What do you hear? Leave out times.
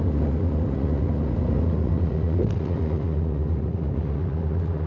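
Alexander Dennis Enviro400 double-decker bus under way, heard from inside the passenger saloon: a loud, steady low engine and drivetrain drone with occasional light rattles.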